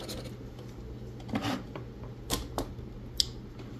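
A large metal coin scraping the coating off a scratch-off lottery ticket: a quick run of fine scratching at the start, then four short, separate scrapes.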